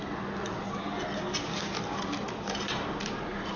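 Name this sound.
hand mixing rice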